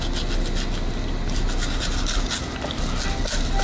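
Kitchen knife skinning a longtooth grouper (kue) fillet on a wooden cutting board: a quick run of short scraping rasps as the blade saws back and forth between the tough skin and the flesh.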